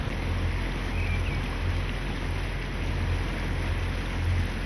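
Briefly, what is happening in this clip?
A motorboat's engine running steadily while cruising, heard from on board: a constant low drone with water and wind noise over it.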